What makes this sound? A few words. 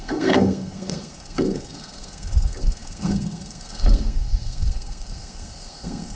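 knocks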